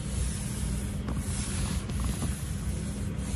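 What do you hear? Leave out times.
Paint roller spreading wet white primer back and forth over a countertop.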